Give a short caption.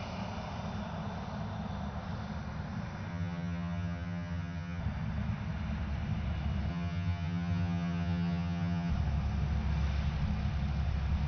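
Cessna Citation CJ3's twin Williams FJ44 turbofans running.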